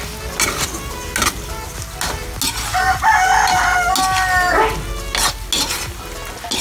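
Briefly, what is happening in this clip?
A metal utensil stirs and scrapes chicken curry in a steel wok, with irregular clanks against the pan over a light sizzle of frying.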